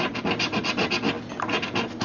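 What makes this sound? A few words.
scratch-off ticket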